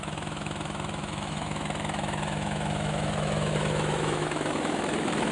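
Quadcopter drone rotors buzzing as it lifts off: a steady low hum under a whooshing sweep that falls in pitch and grows louder toward the end.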